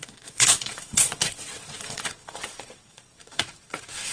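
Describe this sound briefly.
Paper envelope being handled and opened by hand: faint, scattered short crinkles and rustles of paper.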